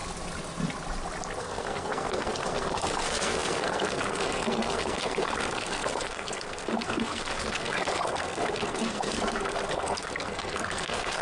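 Chicken curry boiling hard in a large aluminium pot over a wood log fire, the sauce bubbling and spluttering steadily with scattered pops, a wooden spoon stirring through it.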